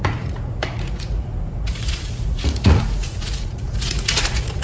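A few light knocks and one dull thump, then parchment paper rustling and crinkling under a hand from about four seconds in.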